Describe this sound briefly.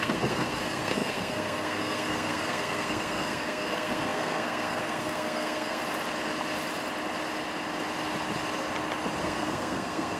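Engine and PTO-driven hydraulic system of a 2014 Ford F-550 ETI ETC40IH bucket truck running while the aerial boom is operated: a steady mechanical hum with a held whine.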